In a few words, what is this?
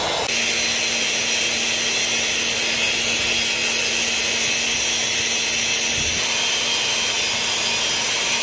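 hammer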